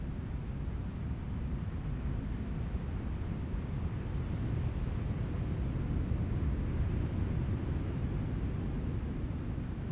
Taitung City, Taiwan - At the beach
At the beach, Sound of the waves, Zoom H6 M/S, Rode NT4